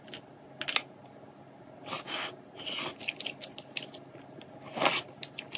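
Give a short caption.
Metal chopsticks clicking and scraping against plastic takeout food trays as food is dished out: a scatter of small, quiet clicks.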